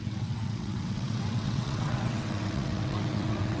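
A car engine idling with a steady low hum, with faint voices in the background.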